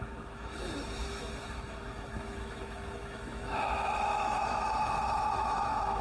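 A man's slow, deep breath in, heard as a faint hiss about a second in, then a longer, louder breath out starting about four seconds in and lasting about two seconds.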